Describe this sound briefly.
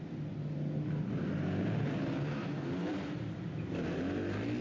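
A pack of small motorcycles racing around a tight indoor track, several engines running at once and overlapping, each rising and falling in pitch as riders accelerate out of the turns and back off into them.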